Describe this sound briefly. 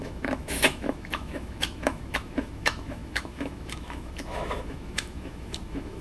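A crunchy cookie being bitten and chewed, a steady run of sharp, irregular crunches.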